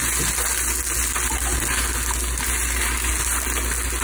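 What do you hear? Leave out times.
Fried tortilla pieces and beaten egg sizzling in a frying pan as a steady hiss while they are stirred with tongs, with a few light clicks of the tongs against the pan. The egg is cooking through.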